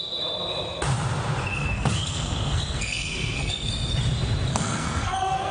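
A volleyball is struck several times during a rally, giving sharp hits about a second apart. Short high squeaks from shoes on the hall floor come between the hits.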